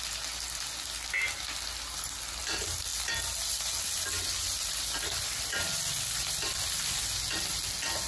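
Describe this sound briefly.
Chopped onions sizzling steadily in hot mustard oil in a kadai as they are stirred, with the stirring utensil knocking and scraping against the pan now and then.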